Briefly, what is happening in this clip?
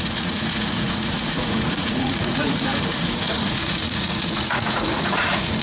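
Food sizzling steadily on a steel flat-top griddle, with scattered sharp clicks and scrapes of metal tongs against the griddle and wire rack.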